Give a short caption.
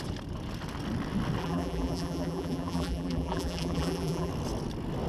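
Mountain bike rolling fast over a dirt singletrack, its tyres rumbling on the ground, with wind buffeting the microphone.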